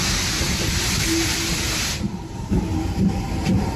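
Steam hissing steadily from GWR small prairie tank engine 5526, cutting off suddenly about two seconds in. Slow, regular low beats follow, about two a second, as the locomotive and its wagons move off at walking pace.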